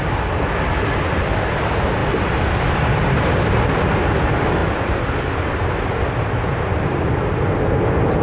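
Twin jet engines of a Boeing 787-9 airliner running on the runway, a steady loud rumble that swells slightly about two and a half to three and a half seconds in.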